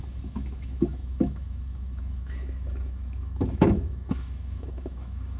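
A few light knocks and clicks from objects being handled, the loudest about three and a half seconds in, over a steady low hum.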